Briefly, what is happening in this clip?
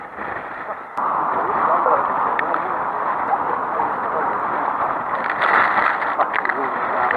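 Rough sea and wind along a sea wall.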